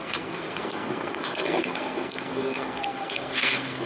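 Fillet knife cutting a flounder's fillet away from the bones: scattered small wet clicks and slicing noises, a brief scrape about three and a half seconds in, and a sharp click just before the end.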